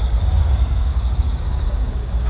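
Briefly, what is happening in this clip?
Rural ambience.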